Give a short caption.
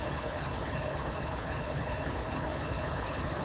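Two CN diesel-electric freight locomotives running as the train moves slowly, with a steady whine over the engine rumble.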